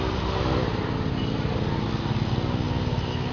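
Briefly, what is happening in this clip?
A motor vehicle's engine running steadily, its pitch shifting slightly a couple of times, over general street noise.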